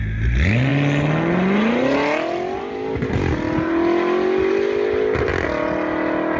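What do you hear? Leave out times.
BMW X6 M (F86) 4.4-litre twin-turbo V8 through a catless Fi Exhaust valved system.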